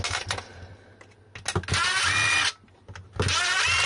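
Electric screwdriver running in two bursts of about a second each, backing out the screws of a plastic e-bike battery case, after a few handling clicks.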